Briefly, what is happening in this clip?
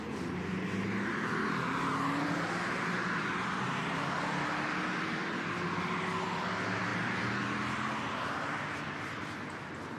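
Road traffic on a multi-lane city road.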